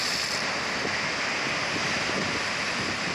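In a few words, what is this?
ocean waves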